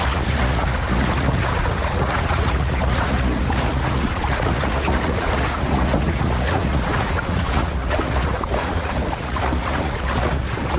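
Wind buffeting the microphone steadily, with water rushing and splashing along the bow of an RS600 sailing dinghy moving fast.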